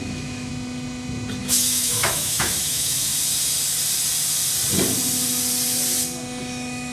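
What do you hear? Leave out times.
Automatic wood shavings baler with form, fill and seal bagging running.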